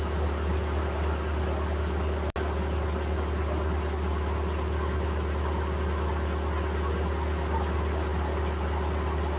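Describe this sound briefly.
Steady low machine hum with a few faint even tones above it, unchanging throughout.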